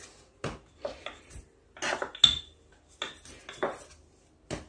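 Irregular light knocks and metallic clinks, about a dozen, as hands press a ball of bakpao dough flat on a wooden worktop, the metal bangles on the working wrist clinking as it moves.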